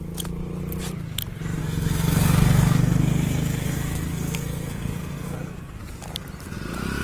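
A small engine running, getting louder to a peak about two seconds in, fading, then swelling again with a pulsing beat near the end. A few light clicks sound over it.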